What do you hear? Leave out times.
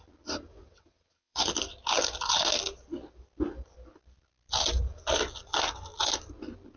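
Krupuk (Indonesian fried cracker) bitten and chewed close to the microphone.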